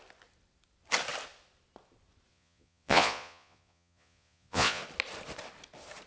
Sound effects > Objects / House appliances
Medium Cardboard Impacts
Various sounds made from cardboard.
box, cardboard, material, paper, rustle, scrape